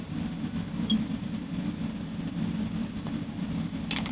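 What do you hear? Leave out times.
A steady low hum.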